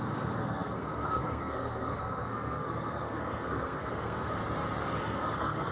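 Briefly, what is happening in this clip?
Steady engine and road noise of a moving bus, heard from inside the bus.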